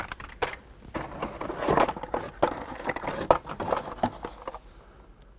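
Hot Wheels blister-pack cards rustling and clacking against each other as they are pulled out of a cardboard shipping case and handled: a busy run of crinkles and light knocks that stops about four and a half seconds in.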